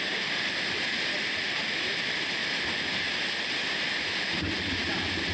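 Steady hiss of a mountain bike ride on a dirt forest trail, with two low thumps, about four and a half seconds in and again near the end, as the bike jolts over bumps.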